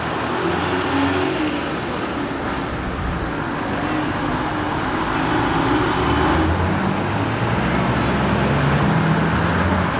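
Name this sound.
truck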